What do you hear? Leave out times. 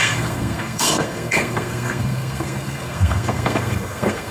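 Long metal spoon stirring chopped vegetables in a pot.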